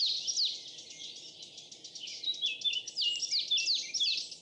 Soundscape recorded on a late winter afternoon in the woods of Monte Morello, a green area north of Florence.
The sunny and hot (considering the time of the year) day encourages different birds to sing and leave their sonic trace in this nice relaxing place.
Recorded with a Zoom H6 and Sennheiser MKE600.
3 March 2019, 14:32